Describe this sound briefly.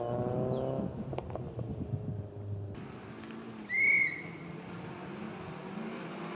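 Renault Clio Sport rally car's four-cylinder engine revving hard, its pitch repeatedly climbing through the gears and dropping as it lifts and brakes for corners. Heard over several passes of the car.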